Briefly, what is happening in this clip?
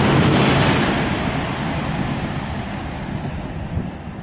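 Tohoku Shinkansen E5/E6 coupled train passing through a station at over 300 km/h, a steady rushing roar of wind and wheel noise.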